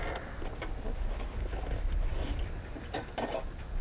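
Steady low wind rumble on the microphone, with a few scattered light clicks and rustles. No engine is running: the Yamaha DT 125 two-stroke has run dry of fuel.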